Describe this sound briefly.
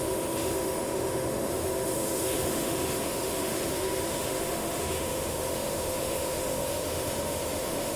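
Hopper spray gun blowing travertine texture plaster onto a wall with compressed air: a steady hiss over the hum of the air compressor feeding it, which holds several steady tones.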